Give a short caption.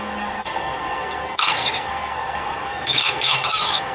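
A spatula scraping and knocking against a stainless-steel wok as stir-fried prawns and greens are tossed and scooped out. There are several short, sharp strokes.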